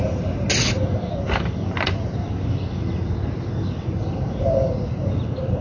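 Outdoor ambience: a steady low background rumble with three sharp clicks between a half and two seconds in, the first the loudest, and a few faint short calls.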